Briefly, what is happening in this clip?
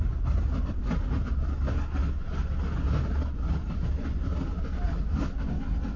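Bus running along a highway: steady engine hum and low road rumble.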